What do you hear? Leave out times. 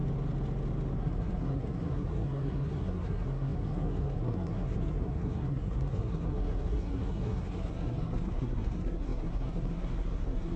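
Helicopter running, a steady loud drone of engine and rotor.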